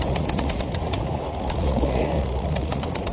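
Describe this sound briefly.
Fishing reel clicking rapidly as line runs through its ratchet.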